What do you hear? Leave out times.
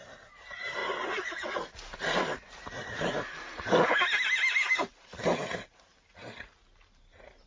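Horse neighing.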